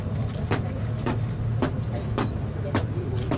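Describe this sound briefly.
Outdoor ambience at a large standing crowd: a steady low rumble with scattered, irregular sharp clicks.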